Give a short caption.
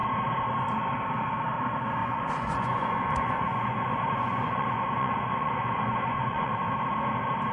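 NAVTEX marine data broadcast on 490 kHz heard through a radio receiver's audio: a steady frequency-shift data tone near 1 kHz over constant radio static hiss.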